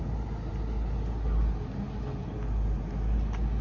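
Outdoor street background noise: a low, uneven rumble with a faint haze over it, and a single sharp click about three and a half seconds in.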